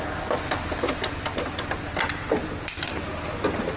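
Screwdriver clicking in screw heads and tapping against the clear plastic housing of a hand push seeder while the screws are checked for tightness: scattered light clicks, the loudest pair about two seconds in.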